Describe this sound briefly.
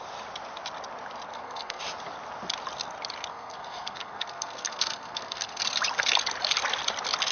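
Water sloshing and splashing around a fishing kayak's hull.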